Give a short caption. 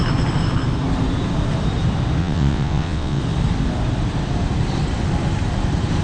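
Street traffic: cars and motorcycles on the road beside the pavement, heard as a loud, steady low rumble.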